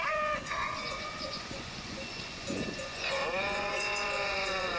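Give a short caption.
Cowbells on grazing cattle clanking and ringing, several bell tones sounding together. Three long, drawn-out calls from the animals rise over the bells.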